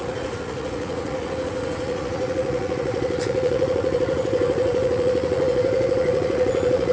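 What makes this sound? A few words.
engine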